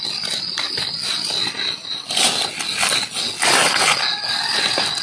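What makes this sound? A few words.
digging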